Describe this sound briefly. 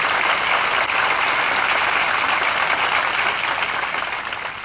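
A large crowd applauding.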